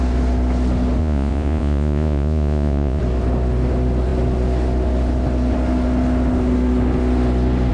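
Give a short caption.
Boat's outboard motor running steadily at a constant speed: a low, even engine note with no changes in pitch or level.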